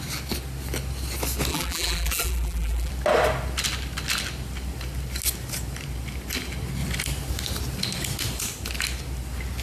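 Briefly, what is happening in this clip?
Plastic felt-tip marker pens being handled.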